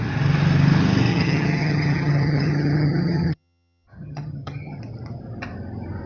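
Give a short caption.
Roadside traffic noise with a vehicle engine's low hum.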